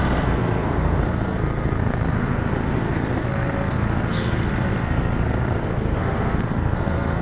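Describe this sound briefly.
Steady roadside traffic noise from passing vehicles.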